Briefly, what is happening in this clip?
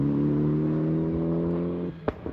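Rally car engine going through a stage.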